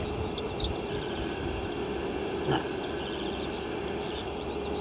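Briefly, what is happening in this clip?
Bird calls over a steady open-field background.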